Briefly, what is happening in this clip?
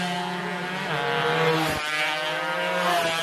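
Underbone racing motorcycles revving hard as they ride past. The engine pitch climbs and falls again and again as the bikes accelerate and shift, with more than one engine heard at once.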